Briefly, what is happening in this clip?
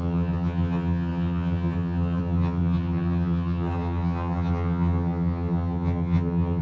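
Miniature railway train running along its track: a steady rumble of wheels on rail with a light clickety-clack, and a thin steady whine running through it.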